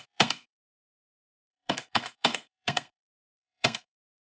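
Keyboard keystrokes clicking one at a time as the title is typed out, about eight in all, in short runs with pauses of about a second between.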